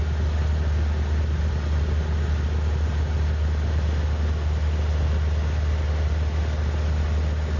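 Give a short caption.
Cessna 172's piston engine and propeller running steadily in flight, heard loud from inside the cockpit as a constant low hum.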